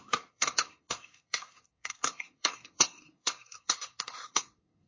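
A metal spoon clinking and scraping against a small glass bowl while melted butter is scraped out of it: a quick run of sharp clinks, about three or four a second, stopping near the end.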